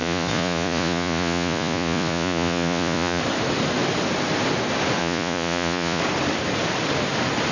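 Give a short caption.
Ocean surf breaking along a rocky shoreline: a steady, loud wash of waves with no pauses.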